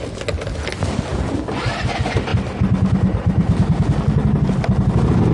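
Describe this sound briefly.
A motor scooter being started: a few clicks and handling noises.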